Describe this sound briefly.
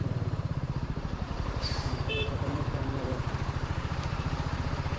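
Motorcycle engine running steadily at low speed.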